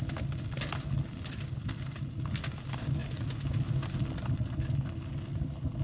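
A steady low rumble, with a few faint clicks and taps.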